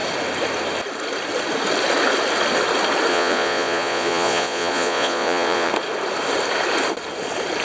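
A high, fast-flowing river rushing over its rocks as a steady, even rush of water.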